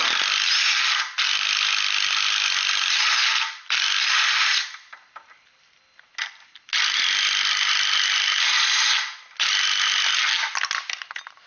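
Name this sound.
impact driver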